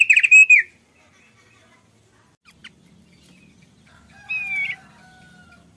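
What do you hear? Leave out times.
Caged male thick-billed white-eye (opior paruh tebal) singing: a quick burst of repeated down-slurred whistled notes, a lull with a few single notes.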